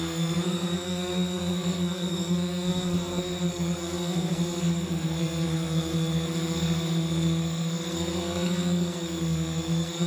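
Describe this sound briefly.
3DR X8 coaxial multirotor's electric motors and propellers droning steadily, heard from on board.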